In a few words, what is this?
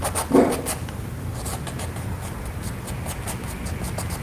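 paintbrush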